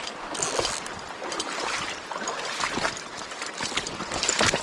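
Fast river water rushing and splashing close by, broken by many irregular short knocks and scrapes.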